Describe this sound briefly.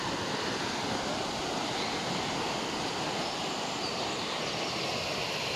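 Steady rush of water from a small forest waterfall.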